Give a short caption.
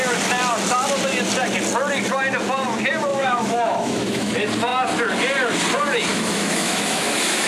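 A pack of hobby stock race cars running flat out around a dirt oval. Their engines overlap in a constant loud drone, with revs that rise and fall as cars pass and lift for the turns.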